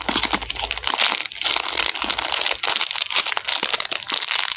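Clear plastic packaging bag of a mini squishy toy crinkling continuously as it is handled in both hands, a dense crackle of small clicks.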